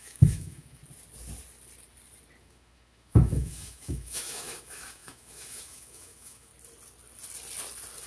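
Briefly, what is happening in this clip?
Plastic paint cups and bottles being picked up and set down on a table: a few knocks and thumps.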